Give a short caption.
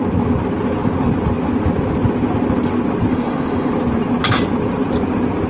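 A hand scooping chicken curry from a steel plate.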